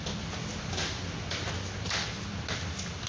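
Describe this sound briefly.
Hands handling small hard objects.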